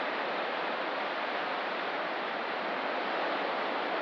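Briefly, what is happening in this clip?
Ocean surf heard as a steady, even wash of noise, with no single wave break standing out.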